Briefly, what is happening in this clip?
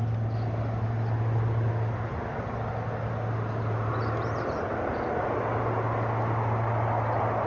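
Saab 340B twin-turboprop airliner on approach, its GE CT7 turboprop engines and propellers droning louder and louder as it nears, over a steady low hum. Short high chirps, like birds, come a few times.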